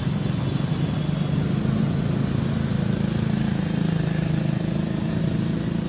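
A motor vehicle's engine running as a steady low hum that swells slightly midway, with one sharp click near the end.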